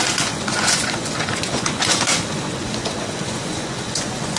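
Crinkling of a foil instant-noodle packet being handled, with a few sharp clicks and taps, over a faint steady hiss.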